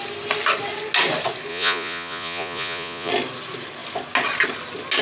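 Metal ladle stirring goat intestines through masala in a pressure cooker pot, scraping and knocking sharply against the metal several times over the sizzle of frying.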